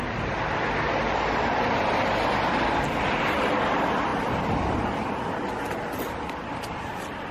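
A vehicle passing by: a rush of noise that swells to a peak about halfway through and then fades away, over a steady low rumble.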